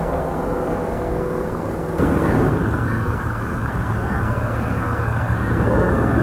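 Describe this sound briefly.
Twin-engine jet airliner climbing overhead after takeoff: a loud engine rumble with whining tones that sink steadily in pitch as the jet passes.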